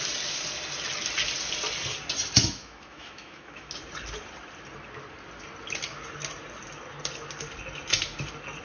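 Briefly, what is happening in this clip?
Kitchen tap running into a stainless steel sink as hands rinse a fish.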